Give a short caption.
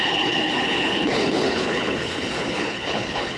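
JR West 227 series electric train pulling out and running past the platform: wheels clacking over rail joints over a steady rumble, with a few steady high tones on top.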